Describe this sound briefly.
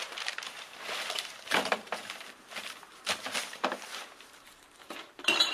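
Bottles and containers clinking and rattling as they are rummaged out of recycling bins.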